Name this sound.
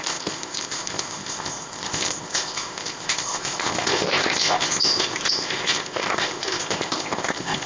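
plastic bag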